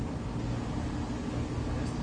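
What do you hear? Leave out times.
Seibu 2000 series electric commuter train running, heard from inside the car: a steady rumble of wheels on rail with a faint low hum.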